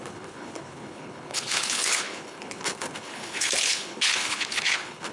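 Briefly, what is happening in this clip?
Baking paper rustling and crinkling as a paper-lined baguette tray is handled, in three short bursts.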